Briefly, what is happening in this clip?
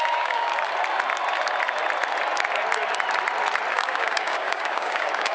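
Applause from many people: dense, quick hand claps over a crowd, with voices mixed in.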